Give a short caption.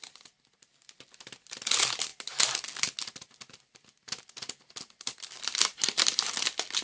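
Clear plastic packaging bag crinkling and rustling as hands handle a ring binder inside it and work it out of the wrapping. It comes in irregular bursts with several short pauses.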